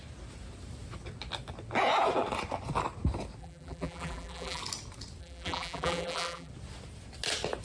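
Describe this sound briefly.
Beads, glitter and sprinkles rattling in small plastic containers as the containers are handled, opened and shaken out onto slime. The sound comes in repeated bursts with short pauses between them.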